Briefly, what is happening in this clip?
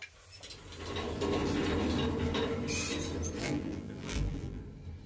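Sliding doors of a Dźwig Service Łódź passenger lift rattling and clattering metallically as they close.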